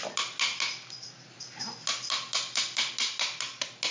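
A heavy spoon beating the back of a halved pomegranate held seed side down over a bowl, knocking the seeds loose. Quick, even taps, about four or five a second, pause for about a second near the start and then resume.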